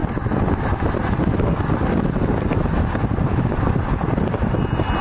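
Wind buffeting the camera microphone: a steady, choppy low rumble and rush with no clear tone.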